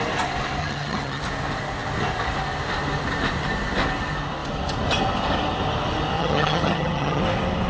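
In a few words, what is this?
bus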